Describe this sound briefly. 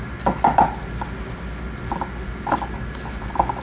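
Silicone spatula mixing raw chicken pieces in a glass bowl: irregular clinks and taps against the glass.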